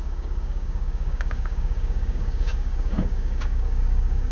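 Car driving, heard from inside: a steady low engine and road rumble, with a few light clicks and rattles.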